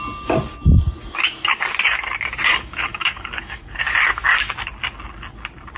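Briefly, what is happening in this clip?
Cast aluminium bronze coins clinking and scraping against one another as they are handled, with quick metallic clicks in two busy spells.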